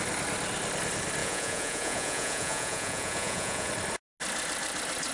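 VW Polo 1.4 16V four-cylinder petrol engine idling with a misfire; the misfire is on cylinder 2, whose injector is not firing. The sound breaks off for a split second about three-quarters of the way through, then resumes.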